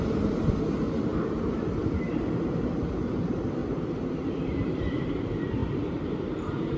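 Keihan 2600 series electric train pulling away from the station, a steady low rumble that fades slowly as it recedes down the line.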